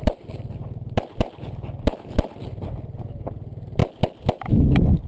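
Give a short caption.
Semi-automatic pistol fired in a string of about twenty sharp shots, many in quick pairs of two.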